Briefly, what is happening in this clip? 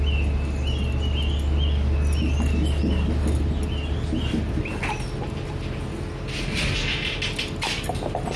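Scattered clicks and light metallic clinks over a low steady hum.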